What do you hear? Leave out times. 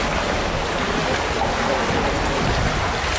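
Steady rushing noise of flowing and falling water mixed with wind on the microphone.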